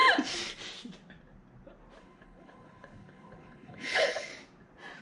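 A woman laughing in two short, breathy bursts, about half a second in and again near the end, with faint clicks and knocks between them.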